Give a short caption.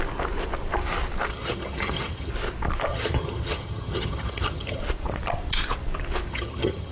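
Close-miked biting and chewing of fresh watermelon.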